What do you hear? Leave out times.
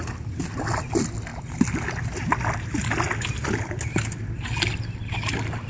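Fly line being stripped in by hand in quick, irregular pulls, each a short sharp rasp, while a floating Rainy's PSP Bubble-Head fly is worked hard across the surface with small plops and gurgles.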